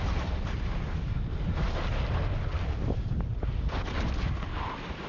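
Wind buffeting the microphone of a skier moving fast downhill, with skis hissing and scraping over the snow. The wind noise eases near the end as the skier slows.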